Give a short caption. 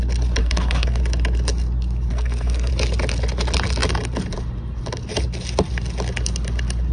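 Dwarf hamster gnawing and rummaging in wood-shaving bedding: a dense, uneven run of small clicks, scratches and crinkles, over a steady low hum.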